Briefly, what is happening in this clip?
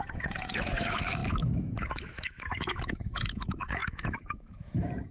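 Water gurgling and sloshing around a camera held just under the sea surface, in uneven surges with scattered clicks and knocks.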